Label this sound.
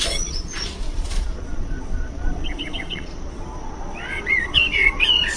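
batter sizzling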